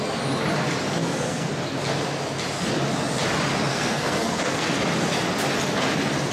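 Several 1/10-scale radio-controlled short course trucks racing: a steady mix of whining motors that rise and fall as the trucks accelerate and brake, and tyres on the track, with a few short clicks.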